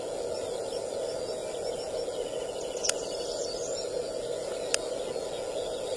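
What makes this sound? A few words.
birds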